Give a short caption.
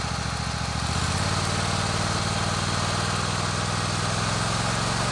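Kohler Command 25 V-twin engine running with the puffing noise of a blown head gasket at its right cylinder.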